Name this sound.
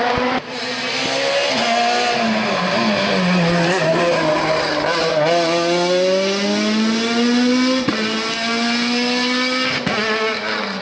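rally car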